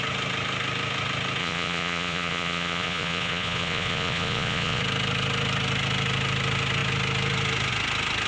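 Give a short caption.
Isuzu Panther's 2.3-litre four-cylinder diesel engine idling with a steady, even diesel clatter.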